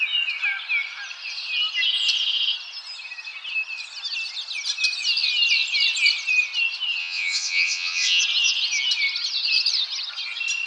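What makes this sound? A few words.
birds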